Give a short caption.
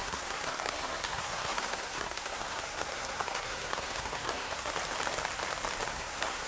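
Steady hiss and patter of water falling on a surface.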